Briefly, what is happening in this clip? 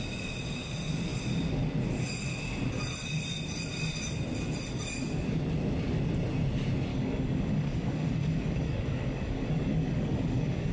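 Container wagons of a freight train rolling past on the rails: a steady heavy rumble of wheels on track.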